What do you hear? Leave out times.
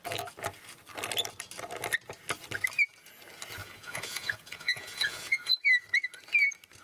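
Carpenter's hand brace turning an auger bit into a timber post joint: a dense run of creaking and clicking as the bit cuts the wood.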